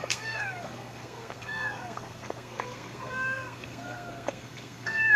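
A cat meowing repeatedly: about five short meows that rise and fall in pitch, the last one the loudest, near the end.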